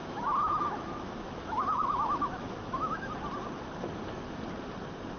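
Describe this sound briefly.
A bird calling: two long whistled notes.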